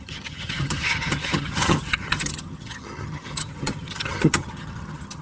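Light metallic clinking and rattling of a screwdriver and small parts being worked under a car's dashboard, with scattered clicks and a louder knock about one and a half seconds in.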